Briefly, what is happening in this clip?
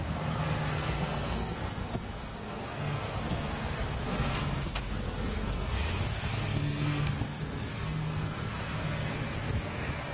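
Street traffic: cars and trucks passing at a road junction, with engine hum coming and going several times over a steady rush of road noise.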